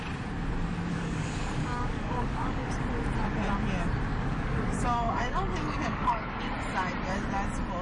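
Road noise inside a moving car, a steady low rumble, with people talking indistinctly over it.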